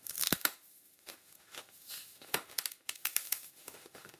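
Plastic packaging crinkling as a seal is peeled off, in short irregular crackles. They are loudest about half a second in and again around the three-second mark.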